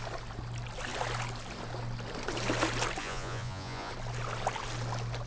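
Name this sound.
sea waves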